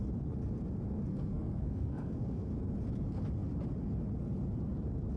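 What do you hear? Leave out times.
Steady low roar of cabin noise inside an Airbus A340-600 in its climb after takeoff: the four Rolls-Royce Trent 500 engines and rushing airflow heard through the fuselage, even and unbroken.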